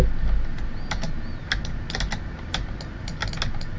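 Computer keyboard keys being pressed: about a dozen light, irregular clicks starting about a second in.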